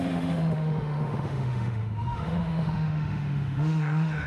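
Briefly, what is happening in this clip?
Mk1 Ford Escort rally car engine.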